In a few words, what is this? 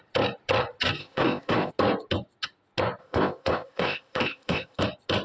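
mortar and pestle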